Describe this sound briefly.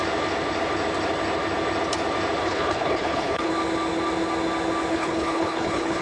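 CSX diesel locomotives, a GP40-2 among them, running steadily as they roll slowly past at close range.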